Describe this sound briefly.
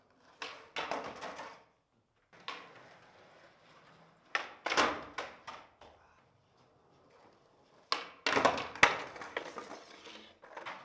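Flatground skateboard tricks on a smooth hard floor: sharp tail pops.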